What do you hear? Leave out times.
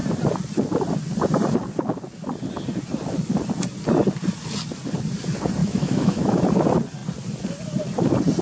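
Wind buffeting the microphone: an irregular, gusty rumble that swells and drops throughout.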